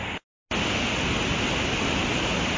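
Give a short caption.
Steady rushing of a waterfall.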